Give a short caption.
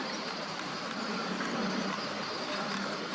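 Outdoor dawn ambience: a dense wash of small bird chirps and insect buzz, with a low steady hum underneath.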